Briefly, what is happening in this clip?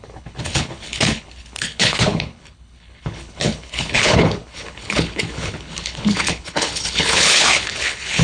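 Brown kraft paper wrapping being torn and crumpled off a cardboard box, in irregular rustling, ripping bursts.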